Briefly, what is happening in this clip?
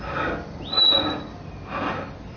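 A metal spoon clinking and scraping against a ceramic plate as thick, creamy taramasalata is dolloped and spread, with soft wet squelches from the dip. There are several sharp clicks, a couple of which ring briefly.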